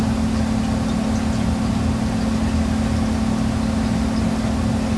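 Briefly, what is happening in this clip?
Steady low mechanical hum at one constant pitch, unchanging throughout.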